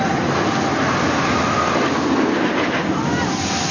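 Steel dive coaster train running through its splashdown water trough: a rushing train-on-track noise builds into a loud hiss of spraying water near the end.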